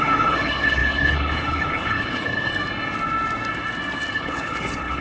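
Swiss fire engine's two-tone horn sounding, switching steadily between a lower and a higher note and slowly fading as the vehicle drives away. A low engine rumble from passing traffic swells about half a second in.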